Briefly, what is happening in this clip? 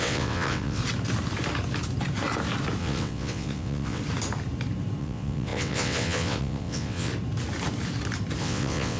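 Industrial sewing machine stitching in several short bursts of rapid needle strikes, with a low steady hum between them.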